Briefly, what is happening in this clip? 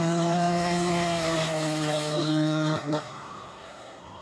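Yamaha DT 125's two-stroke single-cylinder engine on a Giannelli exhaust, revving hard through the bends. Its pitch steps up and down with the throttle.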